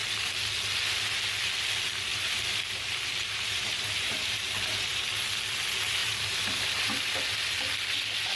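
Leg of lamb steaks searing in a very hot pan of olive oil, sizzling steadily. The oil is hot enough to smoke, for a deep brown sear.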